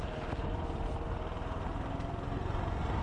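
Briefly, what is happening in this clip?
Small motorcycle's engine running on the move, with wind and road noise on the onboard microphone; the engine note shifts up and down.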